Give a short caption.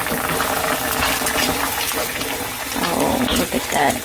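Squid and sauce simmering in a pan, a steady low bubbling, with a few sharp clicks.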